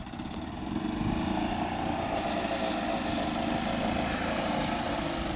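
Gas golf cart's small engine rising in speed as the cart pulls out of a muddy rut, then running steadily as it drives off across the grass.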